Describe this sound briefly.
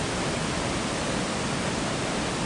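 Steady rush of water pouring over a weir on an old canal, an even hiss that does not change.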